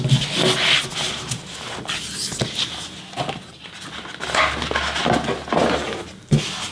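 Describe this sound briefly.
Hands handling a hardcover book with a dust jacket: opening the cover and turning the thick endpapers. Paper and board rustle and scrape, with several short knocks.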